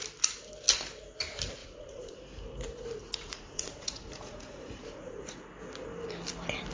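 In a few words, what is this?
scissors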